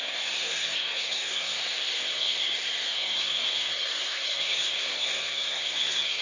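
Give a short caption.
Miter saw motor starting with a brief rising whine.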